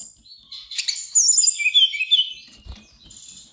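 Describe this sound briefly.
Brown-chested jungle flycatcher singing in repeated bursts of quick, high, varied chirping phrases with short pauses between them, with sharp ticks or taps scattered among the phrases.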